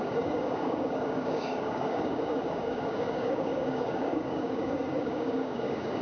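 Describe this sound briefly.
JR West 227 series electric multiple unit running at a steady speed, heard from inside the cab: a constant rumble of wheels on rail with several steady humming tones over it and a couple of faint clicks.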